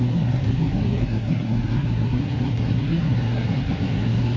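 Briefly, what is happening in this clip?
Chevrolet Monte Carlo's engine idling loudly and steadily with a deep, pulsing rumble.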